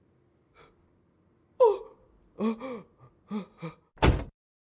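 A person gasping and whimpering in distress: a few short strained breaths and cries that rise and fall in pitch. Then comes a short, loud thud a little over four seconds in.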